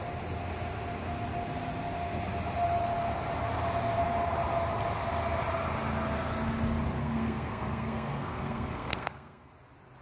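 Road traffic going by: a steady hum with a held whine through the first half, then a lower engine hum from a passing vehicle. A sharp click comes near the end, and the sound drops away after it.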